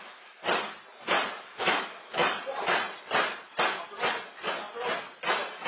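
A regular series of sharp smacks, about two a second, fading a little toward the end, from the action in a pro-wrestling training ring: strikes, stomps or rhythmic clapping.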